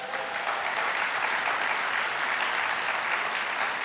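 Audience applauding, swelling up quickly at the start and holding steady.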